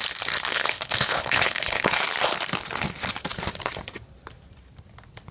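Foil wrapper of a trading-card pack crinkling and tearing as it is torn open and the cards are pulled out. The crackling dies away a little past three and a half seconds in.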